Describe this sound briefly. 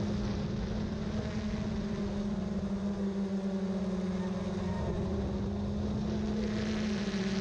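Multirotor camera drone's propellers humming steadily overhead, a constant pitched drone with a slight waver in pitch over a rushing noise.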